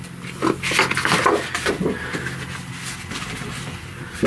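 Knocks and rubbing of wooden picture frames being handled and swapped by hand, loudest in the first two seconds.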